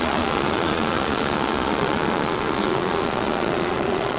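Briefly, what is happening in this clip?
Steady outdoor background roar of distant city noise.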